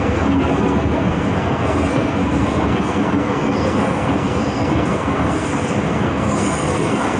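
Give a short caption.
MTR Kwun Tong line M-Train (Metro-Cammell electric multiple unit) running, heard from inside a crowded car.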